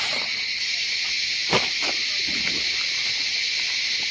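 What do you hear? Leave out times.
Insects calling.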